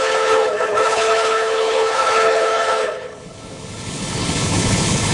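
Steam locomotive whistle blowing a chord of several tones, with a brief break about half a second in, then cutting off just after two and a half seconds in. A steady rushing hiss of steam builds up after it.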